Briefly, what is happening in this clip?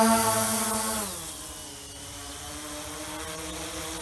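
Bayangtoys X21 quadcopter's brushless motors and propellers, one motor newly replaced, spinning at idle.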